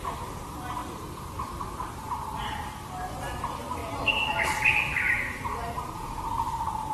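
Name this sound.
bird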